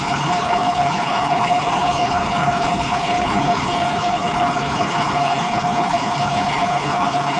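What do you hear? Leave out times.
Steady whir of a running fan, with a constant mid-pitched whine over a low hum.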